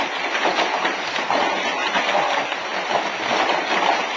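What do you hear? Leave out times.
Heavy hail: a dense, unbroken clatter of hailstones pelting a corrugated shed roof and a paved courtyard.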